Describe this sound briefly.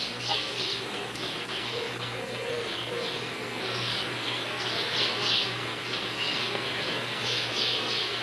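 Small birds chirping busily throughout.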